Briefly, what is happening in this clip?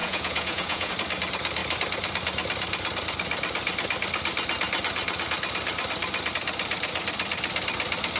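Pneumatic air tool hammering rapidly and without a break on a semi truck's driveline yoke.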